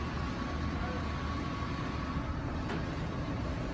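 Low, steady rumble of an idling car, heard from inside its cabin while it waits at a drive-through window. A faint high tone fades out about two and a half seconds in, and there is a faint click near the end.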